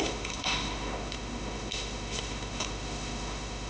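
Sharp clicks and light knocks of hardware being handled: a laptop and a USB-connected drive being plugged in and operated. There is a cluster in the first second, the sharpest about two-thirds of a second in, then single clicks about two and three seconds in, over a faint steady hum.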